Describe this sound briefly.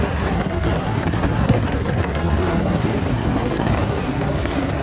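Cars driving in traffic with a steady low engine drone.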